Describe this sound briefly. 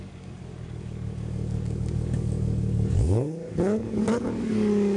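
Swapped 2.8-litre VR6 engine of a Mk1 VW Cabriolet, running through an OBX header and Borla exhaust. It starts as a low steady note.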